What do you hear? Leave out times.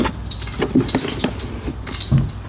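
Handling noise from a phone being picked up and set in place: scattered clicks and knocks of fingers and the phone against things.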